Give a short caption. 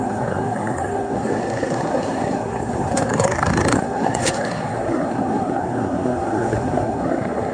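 Domestic cat purring steadily right against the microphone.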